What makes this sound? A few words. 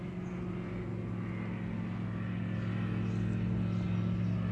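motor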